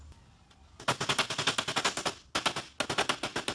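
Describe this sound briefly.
Body hammer rapidly tapping on the steel door panel of a Kia Soul, in fast runs of sharp metallic taps broken by short pauses: tapping down raised high spots to bring the dented body line back into shape.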